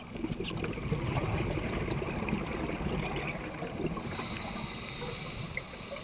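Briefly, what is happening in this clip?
A scuba diver breathing through a regulator, heard underwater.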